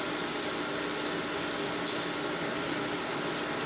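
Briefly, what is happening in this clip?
Steady low hum with a few fixed tones under a light hiss.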